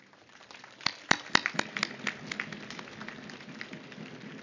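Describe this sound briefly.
Audience applauding.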